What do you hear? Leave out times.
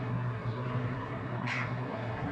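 Short harsh squawks of silver gulls, four in all, over steady city traffic noise. The traffic noise becomes much louder.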